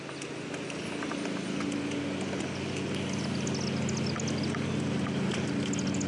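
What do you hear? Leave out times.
Garden-scale model steam locomotive approaching on outdoor track. Its wheels click over the rails and it hums steadily, growing louder as it nears.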